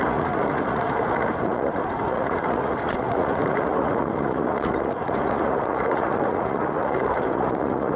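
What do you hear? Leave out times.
Wind buffeting the microphone of a camera mounted on a moving bicycle, mixed with tyre noise on rough asphalt: a steady rushing.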